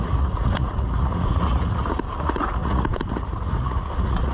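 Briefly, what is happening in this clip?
Mountain bike ridden over a dirt trail.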